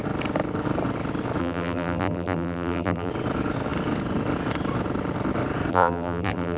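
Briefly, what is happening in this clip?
Steady low outdoor rumble with faint clicks at a regular pace.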